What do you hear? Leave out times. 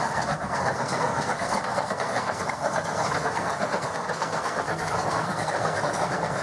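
Steam locomotive working hard as it hauls a goods train, its exhaust a loud continuous chuffing.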